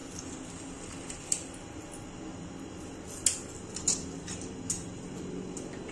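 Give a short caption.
Metal hand-held lemon squeezer pressing lime halves over a ceramic bowl, with scattered sharp clicks and clinks of the metal squeezer against the bowl.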